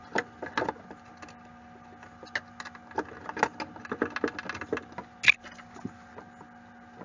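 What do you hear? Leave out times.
Scattered clicks, knocks and small rattles of hands and tools working on a wooden cabinet filler strip.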